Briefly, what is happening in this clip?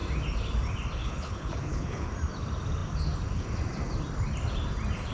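Wind rumbling on the microphone, with small birds chirping repeatedly.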